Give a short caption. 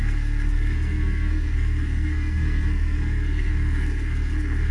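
Mariner outboard motor on a small cabin cruiser running at a constant speed under way, an even drone that holds the same pitch throughout.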